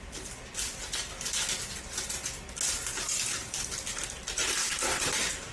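Foil wrapper of a football trading-card pack crinkling as it is torn open and handled, in irregular crackles with a sharp one about three seconds in and a louder cluster around five seconds.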